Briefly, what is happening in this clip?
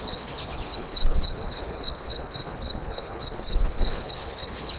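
Crickets chirping as an ambience bed: a steady, rapidly pulsing high trill.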